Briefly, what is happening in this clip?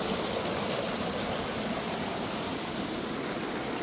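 Waterfall stream water rushing: a loud, steady, even rush.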